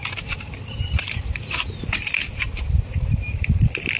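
Dry bamboo leaves and stems crackling and snapping under hand as someone works at the base of a bamboo clump: a scattering of sharp cracks.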